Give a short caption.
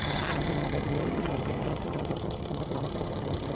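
IZh-56 single-cylinder two-stroke motorcycle running ahead at street speed, heard from a following car over a steady low rumble of road and wind noise.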